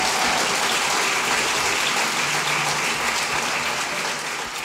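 Audience applauding, an even crackle of many hands clapping that slowly fades toward the end.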